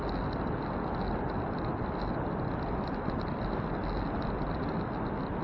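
Steady rush of car traffic echoing inside a road tunnel, heard from a moving bicycle with wind rumbling on the microphone.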